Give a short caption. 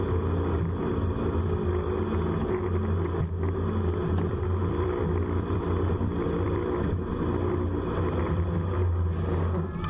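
Jet boat's engine running hard at speed, a steady drone with water rushing and spraying around the hull.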